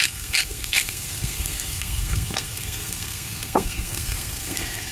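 Steady sizzle of food cooking over hot wood coals: scrambled eggs in a cast iron skillet and steaks on the grill grate. A few sharp clicks sound in the first second, then two single clicks later on.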